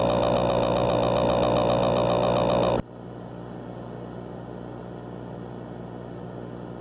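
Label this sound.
drone tone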